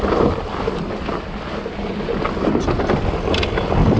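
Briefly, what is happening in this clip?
Mountain bike riding down a dirt-and-rock trail: tyres rumbling over the ground, with frequent sharp clicks and knocks from the bike rattling over bumps, and wind buffeting the microphone in gusts.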